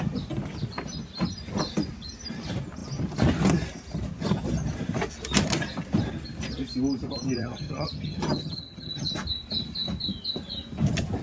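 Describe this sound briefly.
Irregular slaps and thuds of boxing gloves landing during sparring, with feet shifting on wooden decking.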